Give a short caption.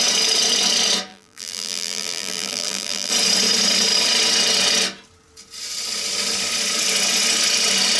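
A bowl gouge hollowing a spinning wooden bowl on an electric lathe, pushed straight into the wood.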